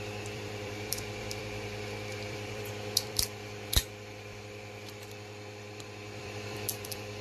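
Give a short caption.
Scattered sharp clicks and small snaps of thin PLA plastic as a 3D-printed stencil is pried up with fingernails and peeled off a printer bed covered in painter's tape, over a steady low hum.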